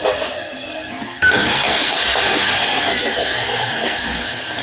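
Onion and tomato sauce sizzling in oil in an aluminium pot while a spatula stirs it. The sizzle starts suddenly about one and a half seconds in, loudest at first, then slowly fades.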